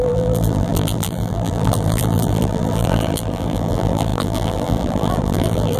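Airliner cabin noise: the steady low hum and rush of the aircraft while it taxis, with scattered small clicks and knocks. A single cabin chime is fading away at the start.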